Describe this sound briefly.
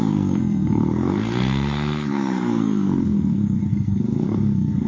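Bajaj Kawasaki Caliber 115's single-cylinder four-stroke engine running loud through a freshly fitted aftermarket SC Project exhaust, just started.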